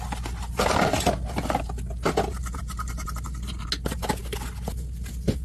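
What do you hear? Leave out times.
Scratching and clicking of LED bulbs being handled and screwed into ceramic lamp sockets.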